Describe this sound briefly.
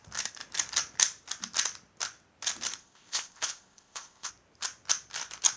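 A Moyu Weilong plastic 3x3 speedcube being turned fast during a timed solve: a rapid, irregular run of sharp clicks and clacks as the layers snap round.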